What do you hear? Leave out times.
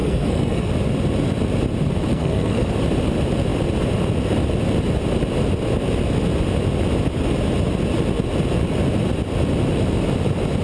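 Honda ST1300 sport-touring motorcycle cruising at steady road speed: a constant rush of wind on the bike-mounted camera's microphone, with engine and tyre noise beneath it.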